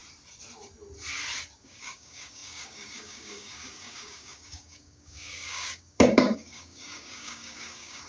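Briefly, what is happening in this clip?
A floured wooden bread board is swung and shaken back and forth on a cloth-covered table with a round of dough on it, giving soft scraping, rubbing and swishing as the board and dough slide.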